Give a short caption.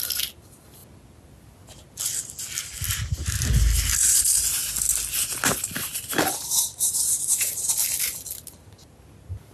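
Plastic slime tubs and slime add-ins being handled: a tub is opened.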